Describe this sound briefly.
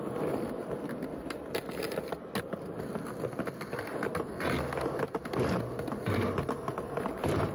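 Skateboard wheels rolling on asphalt and concrete, a steady rumble.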